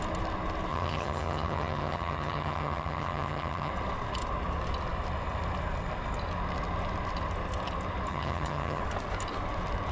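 A small ride-on vehicle rolling over a rough, cracked asphalt path: steady rumble and rattling from the tyres and frame, a steady whine, and scattered light clicks.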